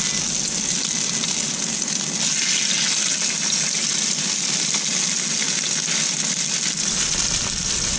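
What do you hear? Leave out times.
Salmon patties frying in a pan of oil, with a steady sizzle.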